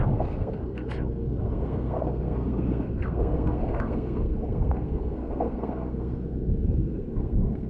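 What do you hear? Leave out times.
Muddy paddy water splashing and sloshing as a man wades through it and works a fishing net by hand.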